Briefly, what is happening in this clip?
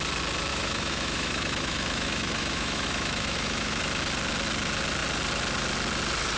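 Reversible plate compactor driven by a KAMA 178F single-cylinder diesel engine, running steadily as its vibrating plate works over loose gravel: a loud, continuous knocking diesel run with the vibration of the plate on stone.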